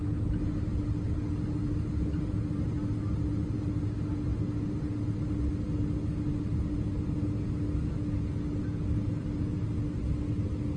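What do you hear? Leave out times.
Boeing 777-200ER jet engines droning steadily at low thrust, heard inside the cabin from a seat by the wing, with a steady hum over the rush of air.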